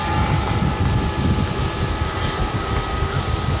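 Gusty wind buffeting the microphone: a low rumble that rises and falls unevenly, with a faint steady high hum underneath.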